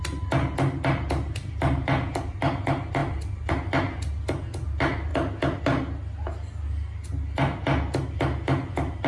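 A cleaver mincing raw pork on a thick round wooden chopping block, with quick repeated knocks of about three to four a second. There is a short slower stretch about two-thirds of the way through before the chopping picks up again.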